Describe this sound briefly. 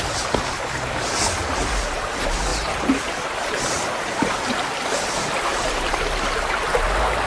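Shallow mountain creek flowing over a gravel bed: a steady, even rush of water.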